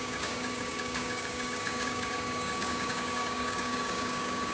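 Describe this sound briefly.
Auto-tying baler machinery running: a steady mechanical hum with a pulsing low tone.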